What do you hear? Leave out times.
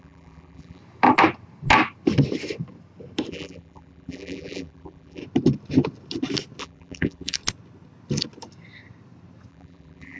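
Plastic clicks, taps and scrapes from handling a continuous ink system's ink tank and its lid.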